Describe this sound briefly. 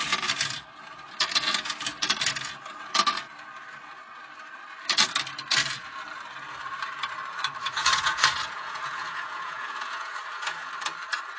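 Small plastic balls rolling and dropping through a plastic marble run, clicking and rattling against the chutes and funnel bowls. A few sharp clicks.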